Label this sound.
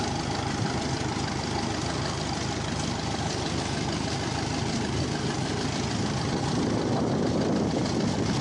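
tractor engine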